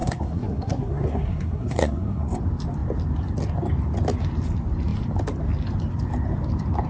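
Bernese Mountain Dogs chewing raw carrots: irregular sharp crunches from several dogs over a steady low rumble.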